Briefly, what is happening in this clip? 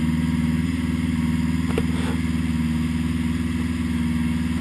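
1980 Honda GL1100 Gold Wing's flat-four engine idling steadily as it warms up after a cold start, running evenly on freshly synchronised carburettors.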